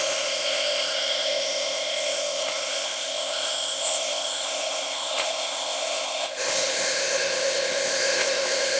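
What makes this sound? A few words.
hand mixer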